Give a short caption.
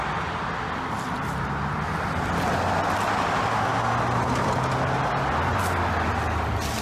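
Road traffic: cars driving past.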